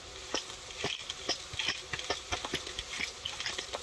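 Light, irregular metallic clicks and ticks, a few a second, from the parts of a pulley puller tool (bolt, washer and block) being handled while the bolt is threaded in by hand.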